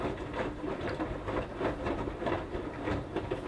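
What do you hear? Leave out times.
Hoover Dynamic Next front-loading washing machine's drum tumbling a wet fleece throw during the wash, with water sloshing and the laundry dropping and splashing in irregular slaps.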